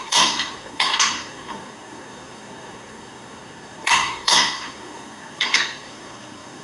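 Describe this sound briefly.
Click-type torque wrench clicking on main bearing cap bolts. Each click signals that a bolt has reached its set torque of 50 foot-pounds.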